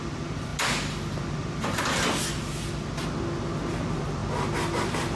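A sharp click about half a second in, then a hand back saw cutting into grey foam expansion-joint material with short rubbing strokes that grow more frequent toward the end.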